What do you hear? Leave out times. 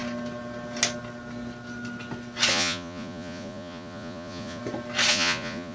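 Natural wicker strands swishing and scraping as they are drawn through the weave of a basket base.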